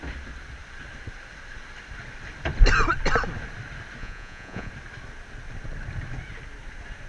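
Log flume boat gliding slowly through its water channel, with a low rumble of water and hull and a faint steady whine. About two and a half seconds in there is a loud thump and rattle lasting under a second.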